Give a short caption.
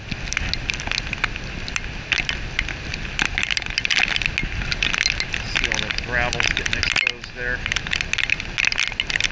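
Rain striking the camera and microphone in quick irregular ticks, over the steady noise of gusting wind and surf.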